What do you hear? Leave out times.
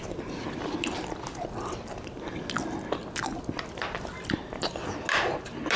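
Close-miked chewing and biting of breakfast food: soft mouth clicks and smacks throughout.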